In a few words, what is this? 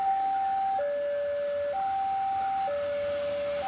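level crossing alarm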